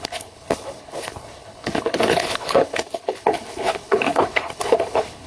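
Irregular plastic clicks, knocks and rustling as a new panel air filter is handled and fitted into the engine's plastic airbox.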